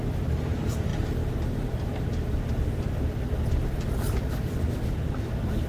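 Microfiber cloth wiped over a tablet's glass screen and rubber case: faint rubbing strokes with a few light ticks, over a steady low room hum.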